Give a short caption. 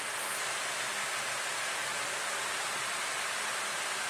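Hot air rework gun blowing: a steady, even hiss that does not change.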